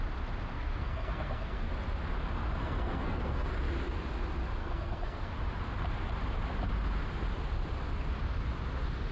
cologne, barbarossaplatz, bf verkehrsfluss roonstrasse - ring - koeln, barbarossaplatz, verkehrsfluss roonstrasse - ring
strassen- und bahnverkehr am stärksten befahrenen platz von köln - aufnahme: morgens
soundmap nrw: